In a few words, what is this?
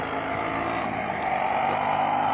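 ATV engine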